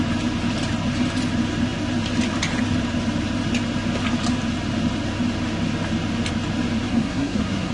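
A steady mechanical hum with low droning tones, like a running kitchen appliance. A few faint ticks between about one and a half and four and a half seconds in are a steel ladle touching the pot as the soup is stirred.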